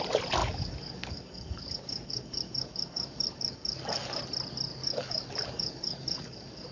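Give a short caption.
An insect chirping in a steady, high-pitched trill of rapid pulses.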